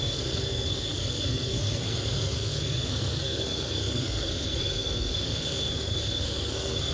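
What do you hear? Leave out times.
F/A-18's jet engines running, heard from inside the cockpit.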